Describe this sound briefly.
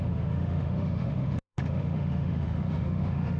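Motorcycle engine running under way, recorded close from a bike-mounted camera.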